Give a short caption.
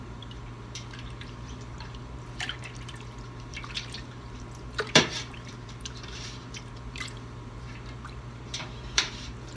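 A metal spoon stirring mozzarella curds in warm whey in a stainless steel stockpot, pressing them against the side of the pot to help them knit together. There is soft splashing and dripping of whey and irregular sharp clinks of the spoon against the pot, over a steady low hum.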